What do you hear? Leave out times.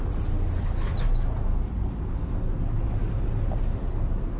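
Street traffic: a continuous rumble of passing motor vehicles.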